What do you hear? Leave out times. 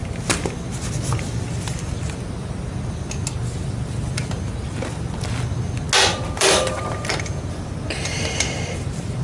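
Metal tools and small exhaust fittings clinking and clattering by hand at a motorcycle engine's exhaust ports.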